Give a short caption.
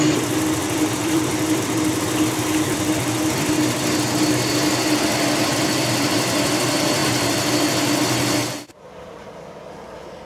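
Powered drill spindle running steadily with a constant hum while a twist drill cuts through a metal workpiece held in the lathe chuck.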